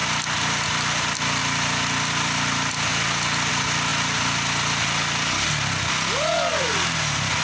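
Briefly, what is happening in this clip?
STX 125 motorcycle engine running steadily while its charging voltage is read after a full-wave conversion of the stator wiring.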